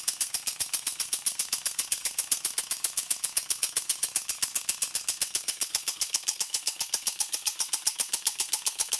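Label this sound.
engine exhaust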